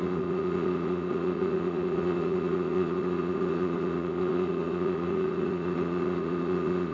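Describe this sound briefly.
Electric motor and propeller of an FPV aircraft, heard from on board, running steadily in flight: an even drone holding several fixed tones over a light hiss of air.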